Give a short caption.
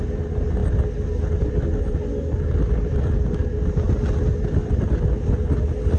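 A boat's engine running steadily under way: a constant low rumble with a steady hum above it.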